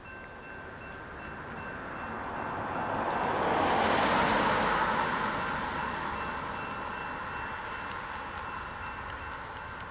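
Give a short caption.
Amtrak passenger train pulling into the station.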